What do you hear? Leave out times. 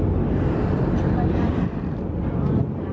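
Tour boat's engine running with a steady low drone, with faint passenger voices in the background.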